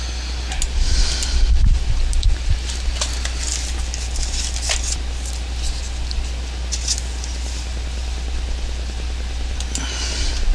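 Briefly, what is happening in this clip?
A few scattered computer mouse clicks, faint, over a steady low hum.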